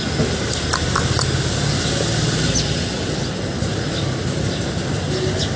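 Outdoor background noise: a steady low rumble, with a few short high clicks about half a second in.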